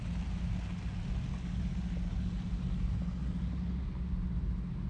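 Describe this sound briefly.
Wind buffeting the camera microphone as a steady low rumble, with cars passing on a slushy, snow-covered street.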